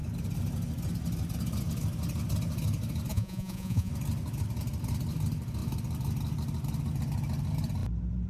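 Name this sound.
car engine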